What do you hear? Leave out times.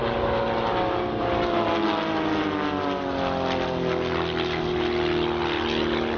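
Piston engines and propellers of two aerobatic biplanes flying in formation, a loud steady drone.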